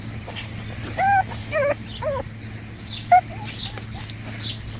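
Boston terrier puppies whimpering: about five short, high, arching whines between a half and three seconds in, with a few fainter ones after. A steady low hum runs underneath.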